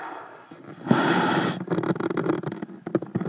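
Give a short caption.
Handling noise from the recording phone being moved: a short rush.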